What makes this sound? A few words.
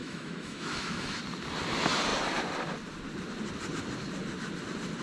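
handling noise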